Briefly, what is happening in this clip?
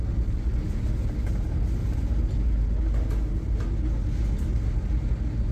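Steady low drone and hum of a coastal cargo ship's engine, heard from inside the wheelhouse.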